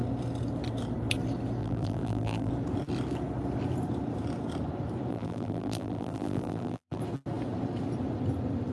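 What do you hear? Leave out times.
Inside a moving car's cabin: a steady low engine and road hum.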